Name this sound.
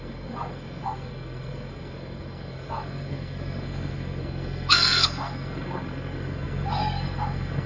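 railcar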